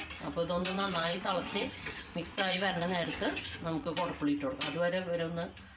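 A metal spatula clinks and scrapes against a stainless steel pot as a fish curry is stirred, a few sharp clinks at irregular moments under a woman's talking.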